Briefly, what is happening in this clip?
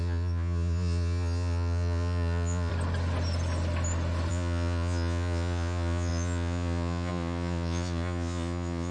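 Komatsu crawler bulldozer's diesel engine running loudly as it clears brush, its pitch wavering a little.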